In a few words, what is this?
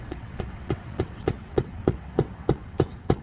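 hammer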